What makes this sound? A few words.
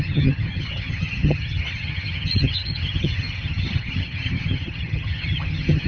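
bird flock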